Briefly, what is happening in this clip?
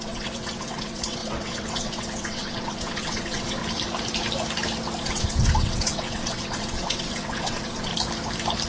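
Steady sound of running, trickling water over a low, steady hum of several tones.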